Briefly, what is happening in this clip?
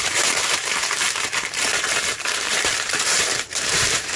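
Clear plastic wrap crinkling and crackling as it is unwound from a bundle of small bags of diamond-painting drills. The crackling is continuous.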